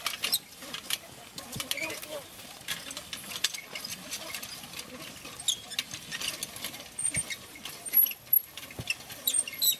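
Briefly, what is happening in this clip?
Tillers K2 ox-drawn ripper toolbar dragged through dry crop stubble: a steady run of crackles, clicks and rattles, with people's footsteps and voices.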